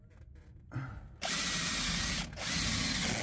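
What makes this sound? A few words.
drill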